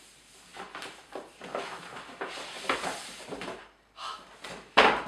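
A stiff paper shopping bag rustling and cardboard boxes scraping and sliding as they are pulled out and handled, with a sharp knock about four and a half seconds in.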